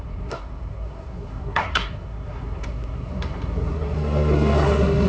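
A few sharp clicks and taps of multimeter test leads and tools being handled on the bench. From about four seconds in, the noise of a passing motor vehicle swells up over a steady low hum.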